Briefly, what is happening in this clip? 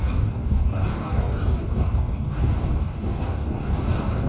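Freight train passing close by, its cars rolling on the rails in a steady heavy rumble, with wheels clacking over the track here and there.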